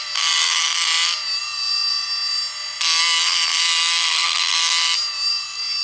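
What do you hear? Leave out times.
Dremel rotary tool running at high speed with a steady high whine, grinding material off a piston in three bursts to bring its weight into balance with the others.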